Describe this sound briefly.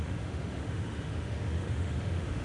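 Wind rushing over and buffeting a phone's microphone outdoors: a steady rumbling hiss with no pitched sound in it.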